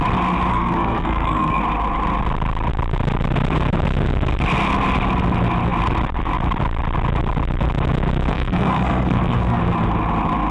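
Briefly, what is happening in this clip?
Motorcycle engine being ridden through a series of bends, its revs rising and falling as it accelerates out of each corner and eases off into the next, with a heavy wind rumble over the microphone.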